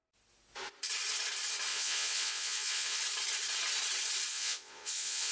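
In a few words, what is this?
hiss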